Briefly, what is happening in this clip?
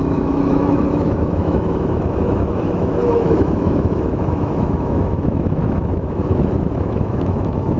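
KTM motorcycle's single-cylinder engine running under way, pitch shifting with the throttle, with wind rushing over the microphone.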